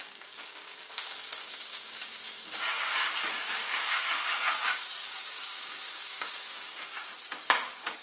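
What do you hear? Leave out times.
Butter and oil sizzling in a nonstick frying pan as bread cubes fry into croutons.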